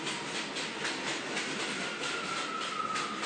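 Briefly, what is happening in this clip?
Bombardier R179 subway train running past, building from a faint rumble to a loud, steady rattle with rapid clickety-clack of wheels over rail joints.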